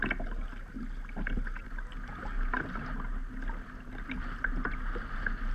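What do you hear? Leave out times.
A kayak moving on the water, heard from a camera on its deck.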